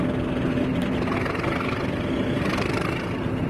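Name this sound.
diesel locomotive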